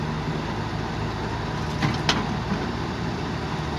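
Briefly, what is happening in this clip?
L&T-Komatsu crawler excavator's diesel engine running steadily as the machine moves its tracks back down a flatbed lorry's deck, with scattered knocks.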